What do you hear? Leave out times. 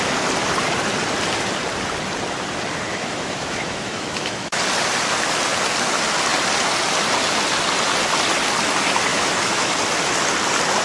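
Steady downpour of rain, an even hiss of falling water.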